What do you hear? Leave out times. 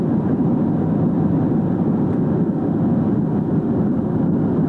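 Steady rushing cabin noise of a Boeing 747 in flight, the engines and airflow heard from a window seat, even and unchanging throughout.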